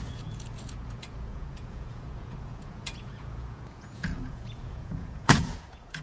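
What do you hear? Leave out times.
Framing lumber knocking and tapping as a wooden top plate is worked into place on a stud wall.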